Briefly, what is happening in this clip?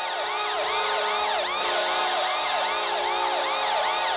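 Washington Capitals arena goal horn blasting after a goal.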